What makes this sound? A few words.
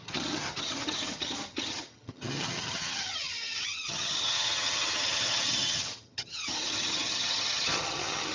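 power drill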